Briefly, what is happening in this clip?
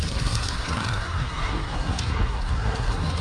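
Wind buffeting the microphone over rushing water, as a permit pulls against a bent rod.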